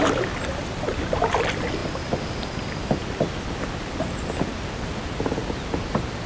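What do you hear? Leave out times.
Kayak paddle strokes.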